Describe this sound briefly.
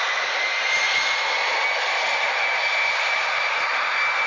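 Airbus A319-111 jet engines (CFM56 turbofans) running at high power on the takeoff roll: a steady, loud rush of jet noise with a thin whine that rises slowly in pitch as the engines spool up.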